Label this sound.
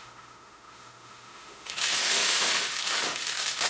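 plastic wrappers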